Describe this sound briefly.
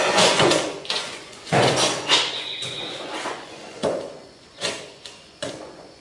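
A length of steel angle iron, cut from an old bed rail, being slid and scraped along a bench and clattered into the vise of a chop saw, with several knocks; a few of them leave the steel ringing briefly with a high tone. The saw motor is not running.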